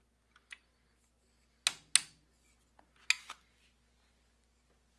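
Hammer striking a punch to drift a pistol's factory rear sight out of its dovetail in the steel slide: two sharp metal knocks about a quarter second apart near two seconds in, and a third about a second later, each with a short ring, with a few light clicks between.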